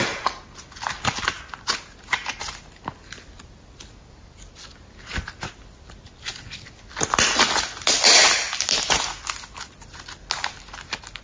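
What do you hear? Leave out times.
Thin plastic piping bag crinkling and rustling as it is handled and peeled away from soft pink slime.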